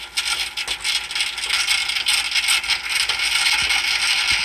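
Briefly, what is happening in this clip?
A pork shoulder roast on a Farberware Open Hearth rotisserie grill sizzling and crackling with many small pops as it turns on the spit over the electric element.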